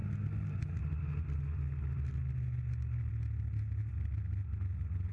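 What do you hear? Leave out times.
Snowmobile engine running steadily under way while towing a sled.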